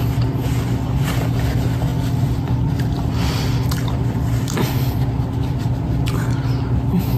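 Paper napkin wiped and dabbed across the lips and face: soft, intermittent rustling and rubbing, with a short sharp click or smack right at the start, over a steady low hum.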